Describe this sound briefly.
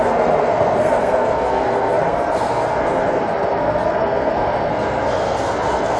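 Santiago Metro AS-14 train running through a tunnel, heard from inside the car.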